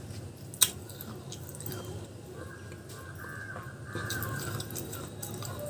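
A person chewing crunchy pieces of clay pot, with one sharp crunch about half a second in. Crows caw in the background a little before the middle.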